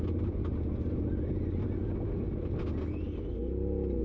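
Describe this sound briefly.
Side-by-side UTV engine running steadily while driving a dirt trail, with scattered rattles and knocks from the machine.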